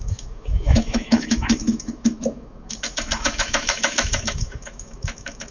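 Quick runs of small sharp clicks and taps, densest in the middle at several a second, from hands working the plastic clips and fittings on the dye tubes of a flow-visualization apparatus.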